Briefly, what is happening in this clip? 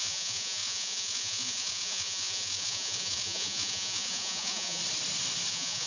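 Chopped chicken and sausage sizzling steadily on a Blackstone flat-top griddle, with a few sharp clicks of a spatula on the griddle plate as the meat is turned and chopped.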